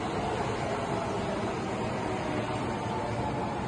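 Subway train moving along the opposite platform of an underground station: a steady rumble of wheels on the rails, with a whine that grows stronger near the end.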